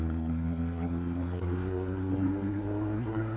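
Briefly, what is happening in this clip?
Yamaha XS1100's inline-four engine, freshly fitted with a big-bore kit and new rings, pulling under load, its pitch rising steadily as the motorcycle accelerates: the engine is being loaded to build cylinder pressure and bed in the new rings.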